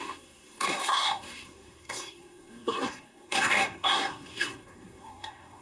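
Steel spoon scraping and stirring mutton pieces around a metal pot in a run of about ten irregular strokes, over a soft sizzle of the meat frying in oil.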